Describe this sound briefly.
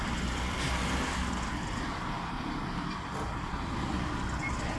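Diesel engine of a large coach bus running with a steady low rumble as the bus pulls slowly forward out of a gateway.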